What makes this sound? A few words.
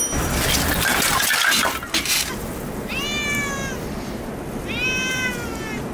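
cat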